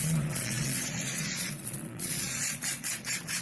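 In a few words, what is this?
robot motor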